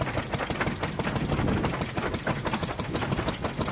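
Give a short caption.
A 1928 threshing machine working as oat straw is fed in: a fast, even mechanical clatter over a steady engine-like drone.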